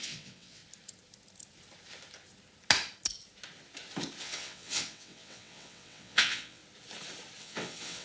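Handling noises of someone packing a bag from a dresser drawer: scattered clinks, knocks and cloth rustles, the sharpest a pair of clicks about three seconds in, with a jacket swung on near the end.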